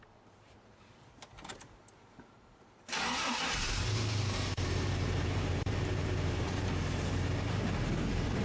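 The truck's 4.3L Vortec V6, fitted with a Gibson cat-back exhaust, starts about three seconds in, after a few faint clicks, and settles into a steady run, heard from inside the cab.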